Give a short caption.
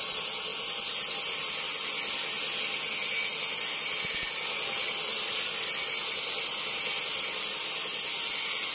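Band sawmill running steadily as its blade cuts lengthwise through a wet teak log.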